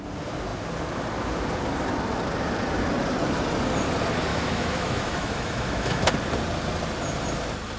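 Steady road traffic noise from passing motor vehicles, with one sharp click about six seconds in.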